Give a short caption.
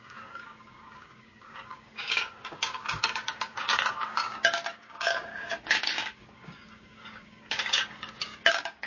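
Marbles rolling and clattering through a plastic marble-run track and swirling around plastic funnel bowls. It is a busy run of clicks and rattles, with a steady whirring tone at times.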